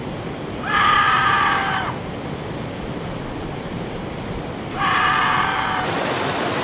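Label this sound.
scream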